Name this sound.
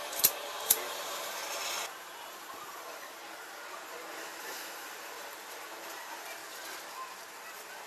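wood on glass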